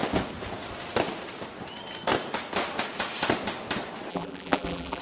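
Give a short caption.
Fireworks going off: a dense, irregular run of bangs from bursting shells over continual crackling.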